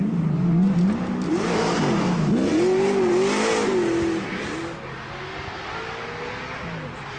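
Chevrolet V8 of a Firenza Can Am rally car with side-exit exhaust, revving up and down as the car passes close by, loudest about three and a half seconds in. From about four and a half seconds in it is quieter, its revs climbing steadily as it pulls away.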